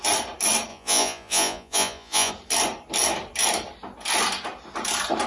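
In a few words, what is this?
ratchet wrench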